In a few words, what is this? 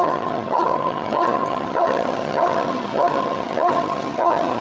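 dog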